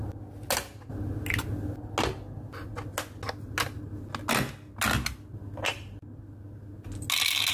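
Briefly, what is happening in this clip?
Plastic stationery (a ruler, markers, erasers) being handled and set into a hard plastic pencil box: a string of sharp clicks and taps.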